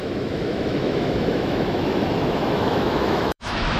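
Steady rush of wind on the microphone mixed with surf breaking on the beach. The sound cuts out for a moment near the end.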